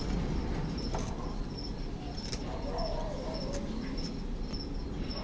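Small carving knife cutting and scraping a block of wood by hand, a few faint sharp cuts. A cricket chirps behind it in an even run of short high chirps.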